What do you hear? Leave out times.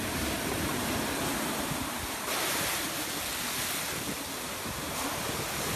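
Ocean surf breaking and washing up the beach, with wind buffeting the microphone.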